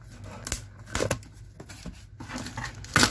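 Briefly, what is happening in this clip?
Packing tape and cardboard tearing and rustling as a cardboard box is opened and handled. The sound comes in irregular bursts with scattered sharp rips and knocks.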